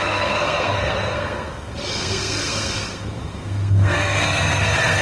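A woman breathing deeply and audibly during a breathing exercise: three long hissing breaths, the last one, starting about three and a half seconds in, louder.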